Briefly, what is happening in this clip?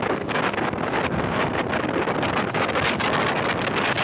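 Strong typhoon wind buffeting the phone's microphone: a loud, unbroken rush of wind noise with rapid fluttering gusts.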